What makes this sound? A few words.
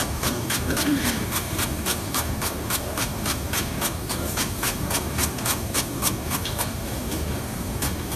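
knife chopping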